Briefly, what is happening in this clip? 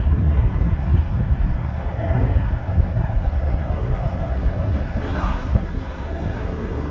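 City street traffic heard from a moving car: a steady low rumble of engines and road noise.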